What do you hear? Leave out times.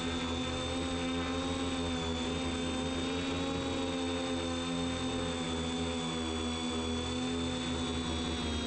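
Quadcopter's electric motors and propellers, heard from on board the craft: a loud, steady buzzing whine.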